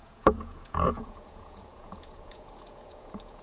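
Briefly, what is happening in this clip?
Band-powered speargun fired underwater.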